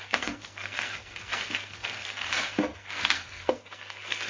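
Clear plastic bag crinkling and rustling as power cables are pulled out of it by hand, in irregular crackles.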